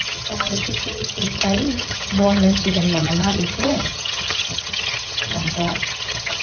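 Breaded chicken pieces shallow-frying in hot oil in a pan, with a steady sizzle and crackle. A voice is heard on and off over it.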